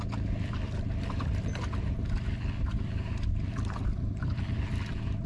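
Steady low engine hum of a small outrigger fishing boat, with wind and water noise and scattered light clicks and knocks.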